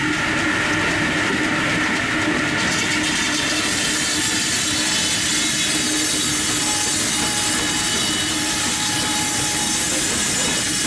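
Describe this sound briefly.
Large belt-driven circular sawmill blade spinning and ripping through a log, a steady whining hum with a dense rasp of cutting.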